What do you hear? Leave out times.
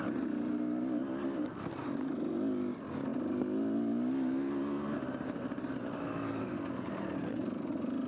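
Off-road dirt bike engine running close up under constant throttle changes on a rough trail, the revs rising and falling unevenly.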